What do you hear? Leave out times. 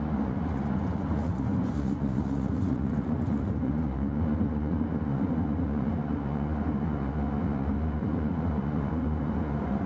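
Running noise of an E5 series Shinkansen at speed, heard inside the passenger cabin: a steady low rumble that stays even throughout.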